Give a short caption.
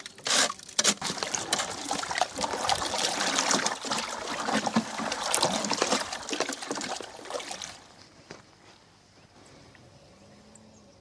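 A wooden stick stirring a frothy, compost-dark liquid in a plastic bucket, sloshing and swirling, preceded by a few short scrapes of compost being rubbed through a wire sieve.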